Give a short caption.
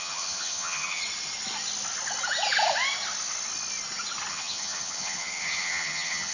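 Outdoor bird chirps and calls over a steady, evenly pulsing high-pitched drone.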